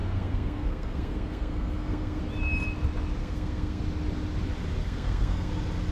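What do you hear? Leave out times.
Road traffic: a steady low engine hum, with one vehicle passing close by.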